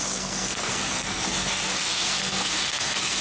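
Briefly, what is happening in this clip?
Diced eggplant, onion and sausage sizzling in hot oil in a frying pan, a steady hiss with crackling spatter, as the food is stirred and tossed in the pan.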